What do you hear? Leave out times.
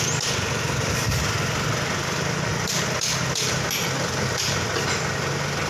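Diesel engine of a loaded dump truck running as it manoeuvres.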